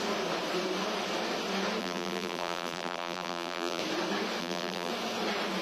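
Pile-drilling rig running: a loud, steady mechanical drone with a constant low hum underneath.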